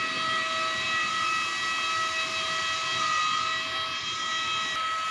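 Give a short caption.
Jet airliner's turbine whine: a loud steady rushing hiss with a high, unchanging whine over it.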